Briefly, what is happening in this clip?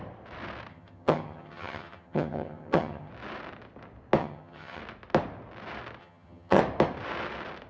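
Aerial fireworks bursting overhead.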